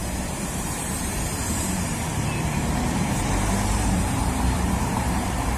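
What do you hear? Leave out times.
City road traffic.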